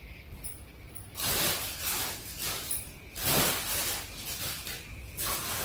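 Plastic clothing bags crinkling and rustling in several bouts, starting about a second in, as a plastic-wrapped garment is pulled from a pile.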